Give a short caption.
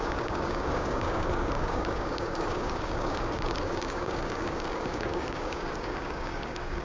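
Bicycle tyres hissing along rain-soaked asphalt as the 1997 Giant Iguana is ridden, with wind rushing over the microphone. A faint steady hum runs underneath, and scattered small clicks and ticks come from the bike.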